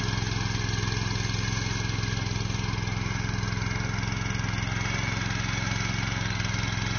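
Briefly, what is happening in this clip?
Engine of a walk-behind mini power tiller running steadily while tilling.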